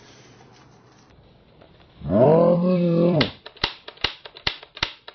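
A man's loud growling yell, about a second long, rising and then falling in pitch. It is followed by a run of sharp smacks, about two or three a second.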